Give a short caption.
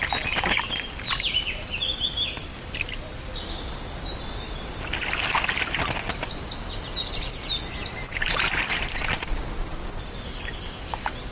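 Birds bathing in a shallow pool (a green woodpecker, a carrion crow and a mistle thrush in turn).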